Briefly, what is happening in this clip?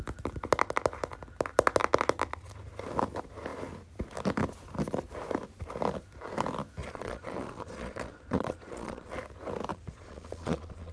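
Close-up crackling and rustling of hands and fingers rubbing and moving just in front of the microphone.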